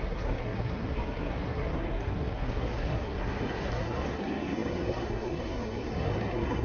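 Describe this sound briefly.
Steady roar of surf breaking on the beach, with wind buffeting the microphone.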